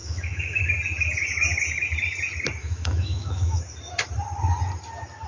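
Calling insects and birds among the trees: a rapid trill for about two seconds near the start, then a shorter steady whistle-like call near the end, with a few sharp clicks and a low rumble underneath.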